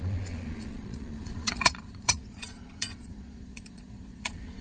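Metal parts of a car starter motor clicking and clinking as they are handled and fitted together: the drive-end housing and the cover over its planetary gears. There are a few sharp clinks, the loudest about two seconds in.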